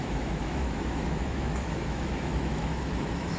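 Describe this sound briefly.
A steady, unbroken din of several go-karts racing around an indoor track.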